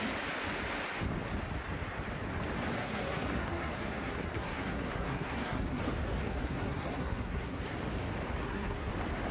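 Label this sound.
surf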